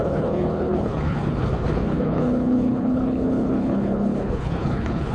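2015 Ford Mustang GT's 5.0-litre V8 under hard acceleration, heard from inside the cabin over road noise. The engine note breaks off about a second in and again near the end, at gear changes.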